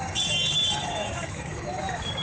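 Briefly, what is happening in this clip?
Busy street ambience: a steady low traffic rumble under background voices, with high-pitched steady tones.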